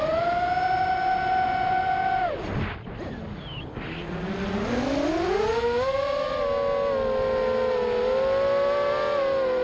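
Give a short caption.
ImmersionRC Vortex 250 Pro FPV racing quadcopter's brushless motors and propellers whining steadily as it flies.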